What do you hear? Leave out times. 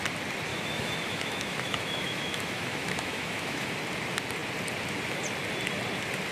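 Steady rain falling, with scattered sharper drop ticks.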